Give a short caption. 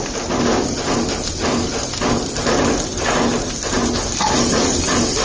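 Butter sizzling as it melts in a hot kadai.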